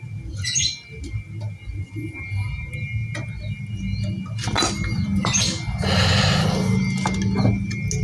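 Metal parts of a motorcycle rear disc brake caliper being handled and fitted by hand. A sharp metallic click comes about four and a half seconds in, then about a second of scraping, with lighter taps around it. Faint bird chirps come near the start and end.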